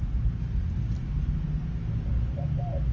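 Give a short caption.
White-winged dove cooing.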